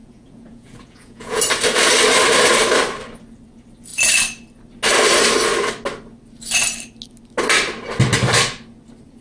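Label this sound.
muddler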